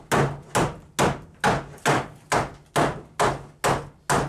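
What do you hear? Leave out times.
Hammer blows along the cut sheet-metal edge of a car body, worked into a safety edge.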